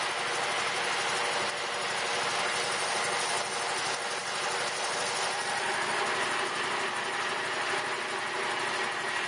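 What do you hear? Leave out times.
Quincy QR-325 belt-driven reciprocating air compressor running under load, its electric motor and pump pumping up the tank.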